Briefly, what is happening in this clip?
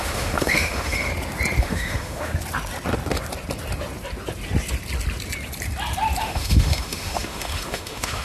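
Several dogs playing.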